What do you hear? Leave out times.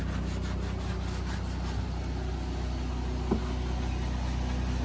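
Engine-driven pressure washer of a bin-washing rig running steadily with a low hum, while a hand wand sprays water into a plastic wheelie bin.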